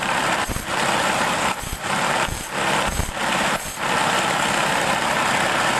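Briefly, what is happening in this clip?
Bandsaw blade teeth being sharpened one by one against a motor-driven spinning disc.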